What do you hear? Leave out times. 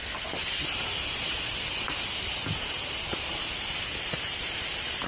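Footsteps on a dry, leaf-littered dirt trail, with scattered snaps, taps and knocks from a walking stick and twigs.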